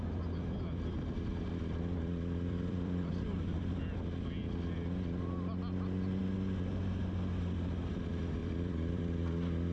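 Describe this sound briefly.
Sport motorcycle engine running at a steady pitch under way.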